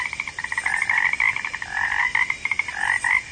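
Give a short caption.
A chorus of frogs calling: dense, rapidly repeated pulsed calls throughout, with short bursts of higher chirps joining in several times.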